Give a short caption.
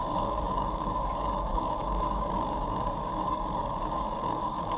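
Wind rushing over a camera microphone on a moving road bicycle, with tyre noise on wet tarmac, steady throughout.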